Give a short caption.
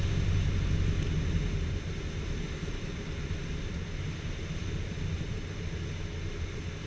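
Robin DR221 light aircraft's engine running at idle in the cockpit while its wheels rumble over grass during the landing roll. The rumble gets quieter in steps as the aircraft slows.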